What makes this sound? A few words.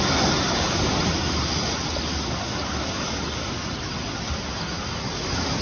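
ocean waves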